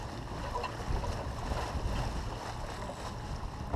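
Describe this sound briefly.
Wind buffeting the microphone over the steady rush of water along the hull of a sailboat heeled over under sail, a gusty low rumble with hiss on top.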